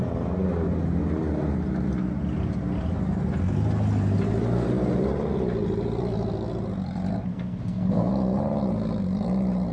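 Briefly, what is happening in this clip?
Daihatsu Feroza 4x4 with a 2.8 turbo engine running under load through mud, its revs rising and falling several times.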